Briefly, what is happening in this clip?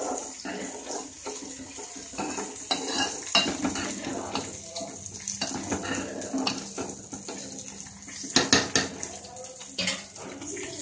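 Steel spoon stirring cashews and raisins frying in ghee in a small steel kadai, clinking and scraping against the pan again and again over a sizzle.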